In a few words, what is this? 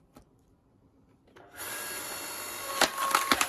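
log splitter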